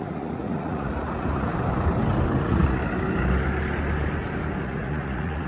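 Low rumble of a motor vehicle passing, swelling through the middle and easing off near the end.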